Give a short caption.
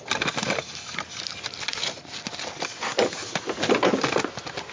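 Handling noise: scattered light clicks, knocks and rustles.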